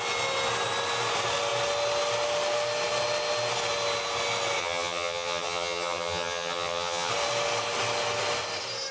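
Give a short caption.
Router spindle on a homemade CNC router running with a steady whine as it drills holes into the MDF vacuum-table top.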